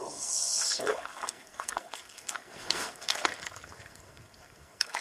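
Water splashing and trickling as a hooked crucian carp is played at the surface, opening with a loud rushing splash about half a second in, then scattered small splashes and clicks.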